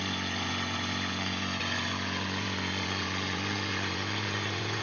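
Portable fire pump engine running flat out at a steady high speed while pumping water into the attack hoses.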